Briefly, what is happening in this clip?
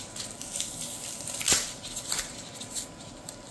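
A green fig (unripe banana) being peeled by hand with a knife.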